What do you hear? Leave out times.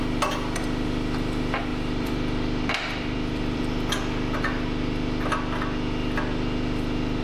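Irregular metallic clicks and clinks of a 7/8 in. stubby wrench working on a newly threaded oxygen sensor as it is run down snug. A loud, steady, low machine hum runs underneath.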